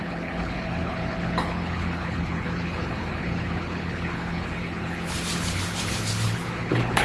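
Small brass singing bowl ringing a steady tone that is cut off with a click about one and a half seconds in. Later come quieter handling sounds: a short rustling scrape and a couple of light clinks.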